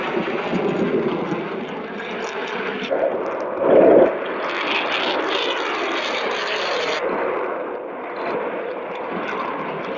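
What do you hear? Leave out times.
Jet noise from an F-22 Raptor's twin turbofan engines at high power as the fighter flies low and climbs away, a steady rushing roar.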